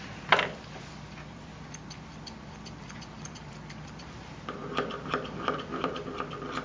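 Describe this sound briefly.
Grooming scissors snipping the hair around a small dog's front paw in a quick run of cuts, with a light metallic ring, over a steady low hum. A few separate short, sharp sounds stand out.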